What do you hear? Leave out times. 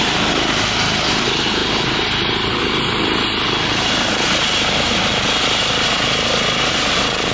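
Air ambulance helicopter running on the ground with its turbine engine and rotor turning, a steady din with a high turbine whine.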